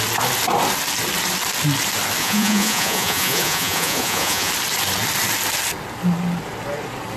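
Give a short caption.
Meat and julienned carrots sizzling in an aluminium wok as a stir-fry, with a steady frying hiss and a spatula knocking and scraping against the pan a few times.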